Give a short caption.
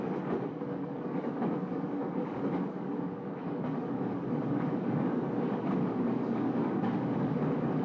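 JR East E231-series commuter EMU running, heard from inside its motor car: a steady hum from the running gear and wheels clicking over rail joints.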